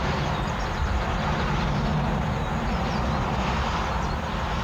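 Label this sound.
wind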